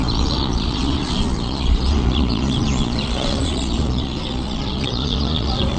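Many small birds chirping at once, a dense twittering chorus, over a steady low rumble of background noise.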